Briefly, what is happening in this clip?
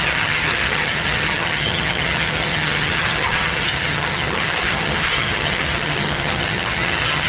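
Category 4 hurricane winds rushing steadily and loudly between buildings, with scattered sharp clicks and knocks of flying debris throughout.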